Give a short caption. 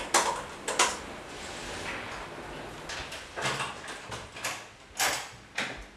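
Laptop keyboard being typed on: irregular key clicks in short runs with pauses between them.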